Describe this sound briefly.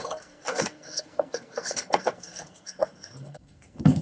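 A tack lifter and pliers pry decorative upholstery nails and gimp trim off a wooden chair seat frame.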